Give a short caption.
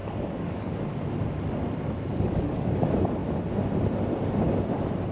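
Vehicle driving on a dirt and gravel road: steady tyre and road rumble mixed with wind noise on the microphone.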